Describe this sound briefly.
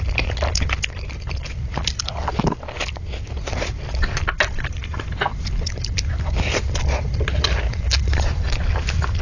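Close-miked chewing and biting of soft, milky Indian sweets, with a metal spoon scraping and clicking against the bowls and plates, over a steady low hum.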